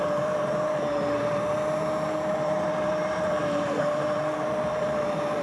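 Immersion blender running steadily submerged in a pot of soup, puréeing beans and spinach into the broth: a steady motor whine.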